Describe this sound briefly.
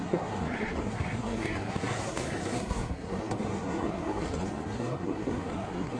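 Steady wind noise buffeting the microphone.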